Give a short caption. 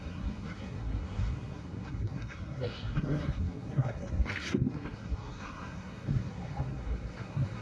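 Low rumble of a car driving slowly, heard from inside the car.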